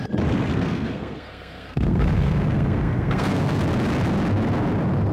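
Naval gunfire and shell explosions, loud and continuous. A louder, steady roar starts suddenly about two seconds in.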